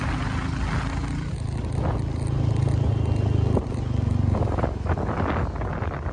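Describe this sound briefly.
Royal Enfield motorcycle engine running as the bike is ridden, heard from on the bike.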